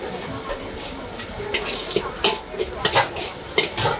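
Metal cooking utensils clinking and scraping against a pan, with a run of sharp clinks in the second half, over a steady sizzle of frying.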